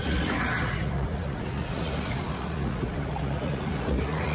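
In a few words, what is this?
traffic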